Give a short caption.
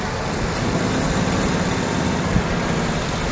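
Engines of World War II military vehicles, an army jeep and a military motorcycle, running at slow parade pace with a steady low engine note.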